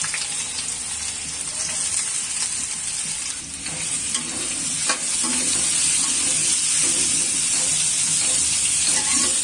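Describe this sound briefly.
Sliced onions frying in hot oil in a metal karahi, a loud steady sizzle.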